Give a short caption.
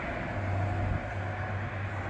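Distant jet engines of an Airbus A320-211, its CFM56 turbofans running as the airliner sits on the runway before its takeoff roll.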